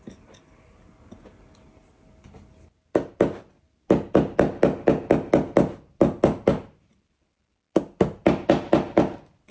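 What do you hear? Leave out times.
Hand-pushed gouge cutting hard zelkova wood.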